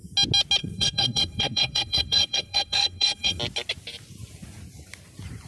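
Tianxun TX-850 metal detector giving a rapid run of short, high beeps, about six a second, as the search coil passes over a buried target. The beeping stops a little after halfway. It is the detector's audio response to a clear, strong signal in the ground.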